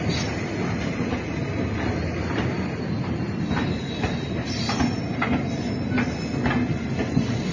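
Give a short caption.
Train running on rails: a steady rumble of wheels on track.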